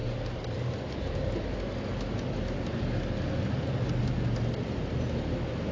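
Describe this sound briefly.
Steel-wheeled G scale freight cars of a long model train rolling past on garden railway track: a steady rumble with many light clicks.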